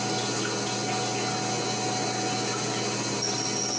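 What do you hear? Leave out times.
Steady hiss and low hum, like a fan or other machine running in the room.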